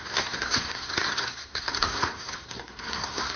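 A padded mailing envelope being opened and handled by hand: its paper crinkles in a steady run of small crackles.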